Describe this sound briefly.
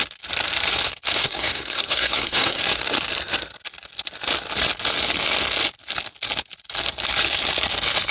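Clear plastic packaging crinkling as it is handled and pulled open by hand, in dense, uneven bursts.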